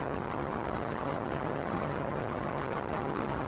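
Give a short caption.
Steady rushing noise aboard a moving boat: wind buffeting the microphone over the wash of harbour water.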